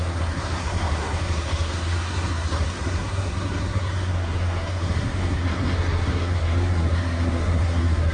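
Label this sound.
vehicle engine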